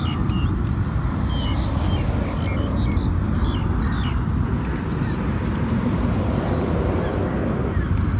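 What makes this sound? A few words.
engine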